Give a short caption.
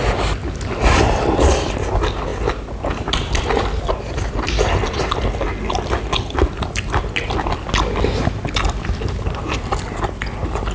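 Close-miked eating of noodles and pollack stew: chewing and slurping, with frequent sharp clicks of chopsticks and spoons on bowls.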